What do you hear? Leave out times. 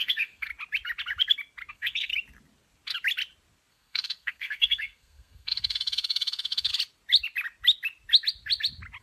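Streak-eared bulbul calling in bursts of quick chattering, warbling notes separated by short silent gaps.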